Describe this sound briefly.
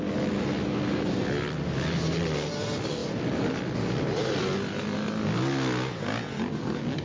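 Off-road motorcycle engines revving as several bikes ride past on a muddy beach track, the engine pitch rising and falling again and again.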